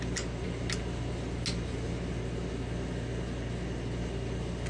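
Three sharp metallic clicks in the first two seconds and a faint one near the end as a hex key works a screw on a mini lathe's steel tool post, over a steady low hum.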